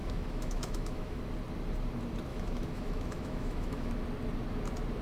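Computer keyboard keys tapped in a few short clusters, about a second in, around the middle and near the end, over a steady low hum.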